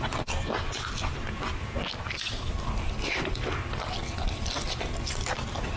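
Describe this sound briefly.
Close-miked eating: a person biting into and chewing pan-fried salted-egg-yolk pork zongzi (sticky-rice dumplings with a crisp crust), a continuous run of many short crisp clicks and crunches, over a low steady hum.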